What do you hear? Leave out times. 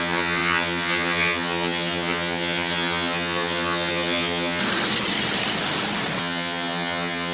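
Steady rush of flowing water from a stream or small cascade.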